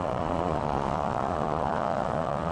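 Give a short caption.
Highway traffic going by, a steady rush of tyres and engines that swells and eases as vehicles pass.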